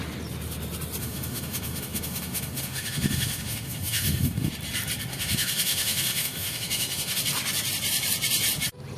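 Rice and wheat grains poured from a tin onto a gravel path, a steady pattering hiss that grows stronger partway through and cuts off suddenly about eight and a half seconds in.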